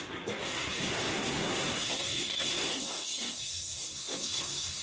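Adjustable wrench turning the nut on a wall anchor bolt to tighten it into the wall: a continuous metal-on-metal scraping grind, with a few sharp metallic clicks about two and a half seconds in.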